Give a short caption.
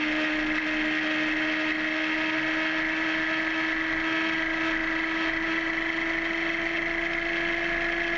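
Suzuki GSR600's inline-four engine running under way on the road.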